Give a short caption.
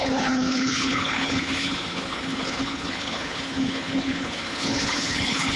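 Diesel engine of a concrete pump truck running steadily at one pitch.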